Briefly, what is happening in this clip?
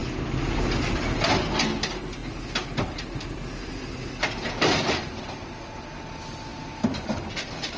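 Automated side-loader garbage truck with an Amrep Octo arm, its engine running steadily while the hydraulic arm lifts carts and tips them into the hopper. Repeated bangs and clunks come from the carts being shaken out and set back down, and the engine swells louder at times as the arm cycles.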